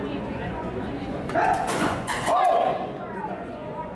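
Two loud shouts, about one and a half and two and a half seconds in, during a rapier-and-dagger fencing exchange, with a few sharp knocks between them as the blades meet.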